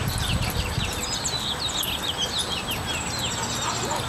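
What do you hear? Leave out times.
Small birds chirping over and over.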